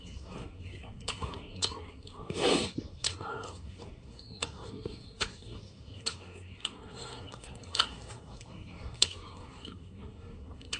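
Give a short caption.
A person chewing and biting food, with wet mouth clicks and smacks while eating rice and fish curry. Many short clicks are scattered throughout.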